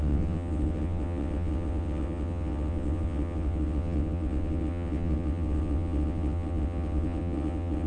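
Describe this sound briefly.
Optare Solo bus's Mercedes-Benz diesel engine and drivetrain running on the move, heard from inside the passenger cabin.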